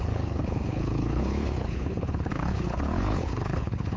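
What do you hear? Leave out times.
Yamaha YFZ450R quad's single-cylinder four-stroke engine running hard at race pace, its pitch rising and falling as the throttle is worked.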